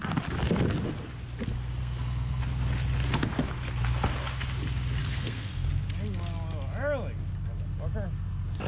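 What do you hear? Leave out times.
Chainsaw cutting through a walnut tree, running at high revs under load.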